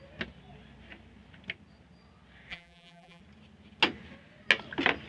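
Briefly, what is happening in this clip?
Small raw goby fish (bia) dropped by hand into an aluminium pot, giving irregular sharp taps and slaps.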